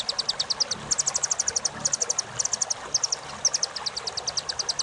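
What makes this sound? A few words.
nuthatch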